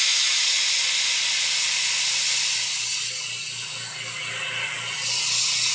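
Airbrush hissing steadily as it sprays paint onto a crankbait. Underneath runs a low hum pulsing about four times a second, typical of a small airbrush compressor.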